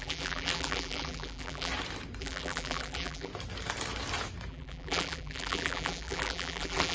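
Plastic mailer bag crinkling and a denim jacket rustling as the jacket is folded and stuffed back into the bag, in irregular handling noises on and off.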